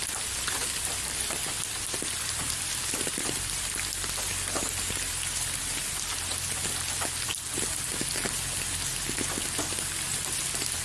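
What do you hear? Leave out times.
Steady rain falling.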